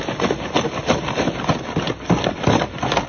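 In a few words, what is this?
bath salt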